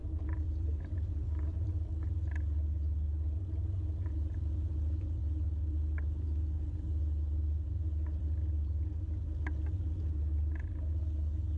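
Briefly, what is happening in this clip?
Fishing boat trolling under power: a steady, loud low rumble from its motor, with a constant hum and occasional faint ticks.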